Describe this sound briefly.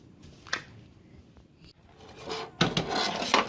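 Thin aluminium computer-case parts knocking and rattling as they are handled.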